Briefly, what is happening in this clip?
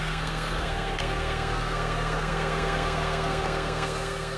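Car engine idling steadily, with a few faint clicks over it.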